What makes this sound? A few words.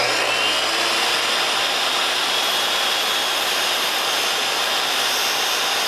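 miter saw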